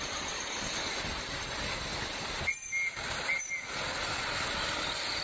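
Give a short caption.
Street traffic noise.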